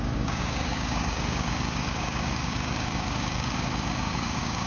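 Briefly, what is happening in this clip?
Riding lawn tractor's small engine running hard, with its front-mounted snowblower churning and throwing snow.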